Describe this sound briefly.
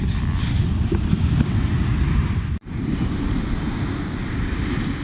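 Wind buffeting the microphone over surf washing up the beach.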